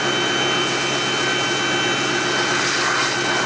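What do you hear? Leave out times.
Fire engine's pump and motor running steadily under load to supply the hoses, a constant drone with a high whine.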